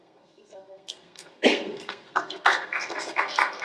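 Short burst of applause from a small audience, rapid claps starting about one and a half seconds in and stopping just before the end.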